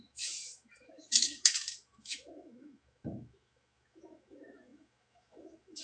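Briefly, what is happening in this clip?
Aerosol spray-paint can hissing in about eight short bursts as paint goes onto a PVC toy gun.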